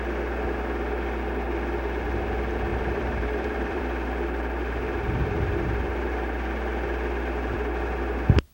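A steady mechanical whir with a low electrical hum, cut off by a sharp click about eight seconds in, leaving only faint hiss.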